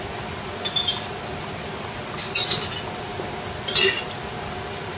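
Long flat metal spatula clinking against a stainless steel frying pan three times, about a second and a half apart, as samosas frying in oil are turned.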